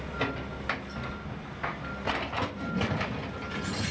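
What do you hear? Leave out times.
Deere 120C excavator's diesel engine running under hydraulic load while its bucket scrapes and knocks broken concrete slab on the pavement.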